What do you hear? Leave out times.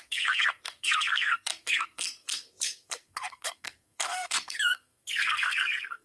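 Budgerigars chattering to their reflection in a mirror: a continuous, rapid warbling chatter full of short chirps and squeaks, mixed with many sharp clicks.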